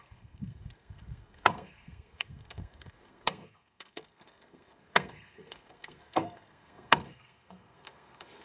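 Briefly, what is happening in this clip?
Axe chopping into a wooden block from a springboard.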